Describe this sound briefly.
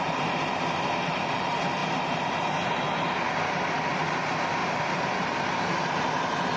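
Twin-engine jet airliner's turbofan engines running at taxi idle as the aircraft taxis in: a loud, steady whine with a high tone.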